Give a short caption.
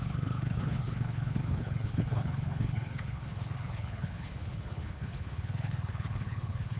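Motorcycle engine pulling a Cambodian tuk-tuk carriage, running steadily, heard from the carriage just behind it.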